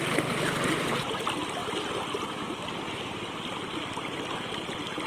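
Water splashing and churning continuously as a man wades chest-deep in a stream, thrashing his arms through the water while working a fishing net.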